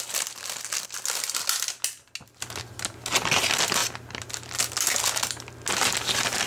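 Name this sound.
plastic bag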